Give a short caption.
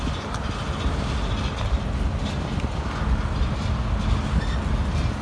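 Freight train boxcars and gondolas rolling past: a steady rumble of steel wheels on rail with occasional clanks.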